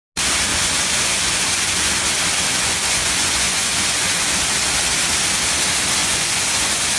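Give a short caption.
Silver Run Falls pouring into its plunge pool: a steady, unbroken rush of falling water.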